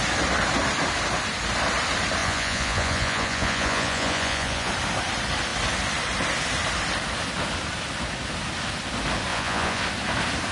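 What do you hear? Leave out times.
Vernal Fall, a waterfall, pouring down a rock face into a pool: a steady rush of falling water.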